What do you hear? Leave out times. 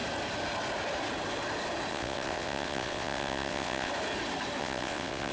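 Freight train of covered grain hopper cars rolling steadily past close by: a loud, even rumble and clatter of steel wheels on rail, with a steady ringing squeal over it.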